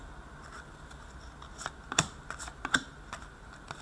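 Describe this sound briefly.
Trading cards being handled: a few light clicks and taps as the cards are flipped and shuffled.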